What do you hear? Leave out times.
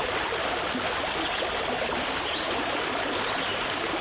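A steady rushing, trickling noise like running water, with many small faint ticks.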